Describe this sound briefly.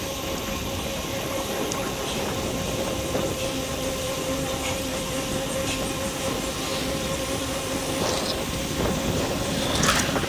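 Sped-up recording of a bicycle rolling along a paved trail.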